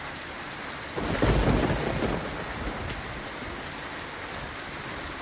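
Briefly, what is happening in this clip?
Steady rain falling.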